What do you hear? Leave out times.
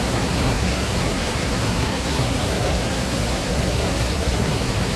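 Steady, loud rush of a large waterfall, the Athabasca Falls.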